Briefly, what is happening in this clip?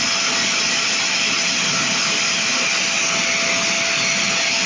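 Homemade model gas turbine jet engine, with a four-stage axial compressor and a single-stage turbine, running steadily.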